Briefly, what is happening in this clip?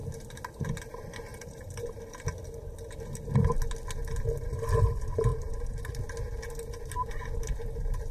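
Underwater recording: a steady mechanical hum with a low rumble, broken by several sharp knocks and short bursts of noise.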